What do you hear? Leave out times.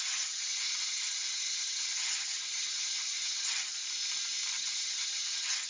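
Table saw running and cutting a plywood board fed through on a crosscut sled: a loud, hissy cutting noise over a steady motor hum.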